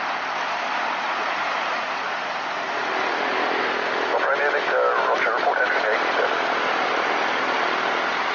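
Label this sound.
aircraft engine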